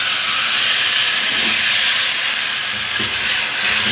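Hamburger patty frying in a small pan of hot grease: a steady sizzling hiss.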